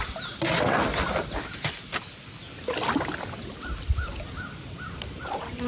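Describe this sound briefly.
A paddle blade sculling through shallow water beside an inflatable stand-up paddleboard, making faint, irregular swishes and small splashes as it is drawn back and forth.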